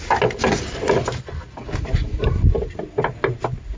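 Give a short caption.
Scattered clicks, taps and scrapes of gloved hands handling a diesel fuel filter and its housing in an engine bay.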